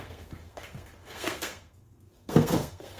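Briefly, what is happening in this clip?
Cardboard and clear plastic blister packaging of a miniature figure being handled, in several rustling, crinkling bursts.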